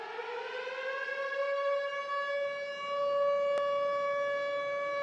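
A siren-like tone with several overtones, still rising slightly in pitch at first and then holding one steady note. A single sharp click comes about four seconds in.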